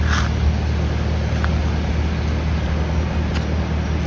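Steady low rumble of a running motor, with a short hiss near the start and a couple of faint clicks.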